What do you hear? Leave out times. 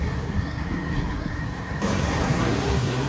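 2014 Gillig Advantage city bus running, heard from inside the cabin as a steady low engine rumble with a faint high whine.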